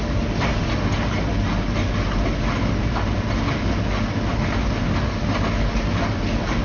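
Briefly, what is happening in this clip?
Miele washing machine running a wash cycle: a steady motor hum with irregular clicks and knocks as the drum turns.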